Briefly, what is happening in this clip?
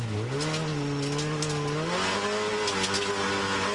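Hyundai Accent rallycross car's engine heard from inside the stripped cabin. Its pitch falls and rises as it brakes and accelerates through a corner.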